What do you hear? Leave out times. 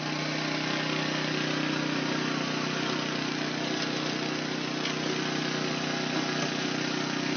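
AL-KO Snowline 760 TE snowblower's 13 HP petrol engine running steadily as the machine clears and throws snow.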